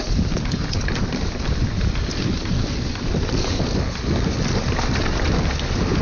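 Wind buffeting the microphone of a handlebar-mounted action camera on a mountain bike riding down a wet dirt trail, with a heavy low rumble from the tyres and the bike shaking over the ground. There are a few sharp clicks about a second in.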